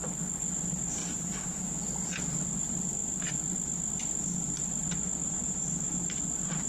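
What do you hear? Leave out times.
Insects trilling in one steady, high-pitched tone, with a few faint clicks from pliers twisting a wire tie around a hose fitting.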